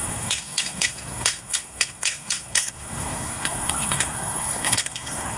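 Screwdriver tapping and prying at the small cap in a pop-up canopy's top corner bracket, working it loose: a quick run of about nine sharp clicks over two seconds, then one more click near the end.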